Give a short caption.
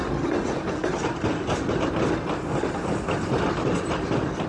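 Passenger coaches of a long-distance express train rolling past at a platform: a steady rolling rumble of steel wheels on rail, with repeated clicks as the wheels cross rail joints.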